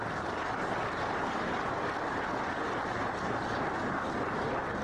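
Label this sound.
applause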